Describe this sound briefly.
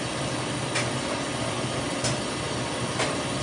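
Top-loading washing machine filling its tub: a steady hiss of water running in.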